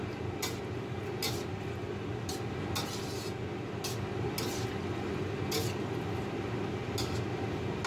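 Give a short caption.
A spatula stirring and tossing fusilli with prawns and squid in cream sauce in a metal wok: soft scraping broken by sharp clanks of the spatula on the pan at irregular intervals, over a steady background hum.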